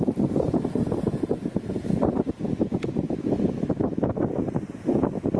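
Strong wind buffeting a camera microphone that has no wind muff: a gusting, rumbling noise that rises and falls.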